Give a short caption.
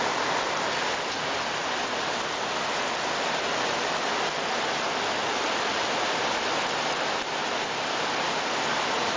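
Heavy tropical rain pouring down, a loud, steady, even hiss of the downpour.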